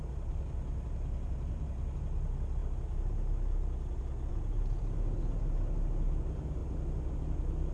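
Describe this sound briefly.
Inside the cab of a 2015 Kenworth T680 semi truck: the diesel engine and road noise make a steady low rumble while the truck creeps along in slow traffic.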